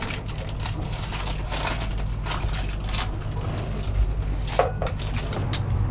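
Baking parchment crinkling and crackling in quick, irregular bursts as it is peeled off a baked cake, with a sharper snap about four and a half seconds in. A steady low hum runs underneath.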